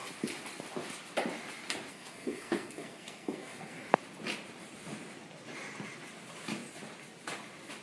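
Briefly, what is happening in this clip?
A dog searching on a leash over a straw-covered barn floor.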